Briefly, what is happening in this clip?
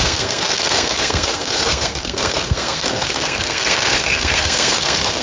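Aluminium foil crinkling and rustling as it is folded and pressed around a long sandwich roll, a continuous uneven crackle.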